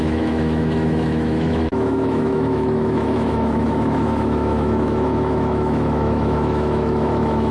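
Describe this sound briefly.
Small boat's outboard motor running with wind and water rush.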